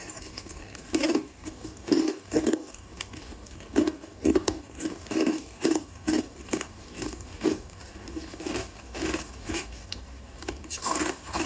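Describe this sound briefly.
Clear hard ice being bitten and chewed.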